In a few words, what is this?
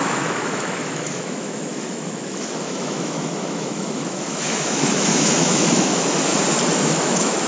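waves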